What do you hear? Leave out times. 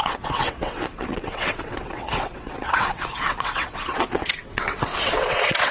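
Crushed ice being bitten and chewed close to the microphone: a dense run of quick, irregular crunches and crackles.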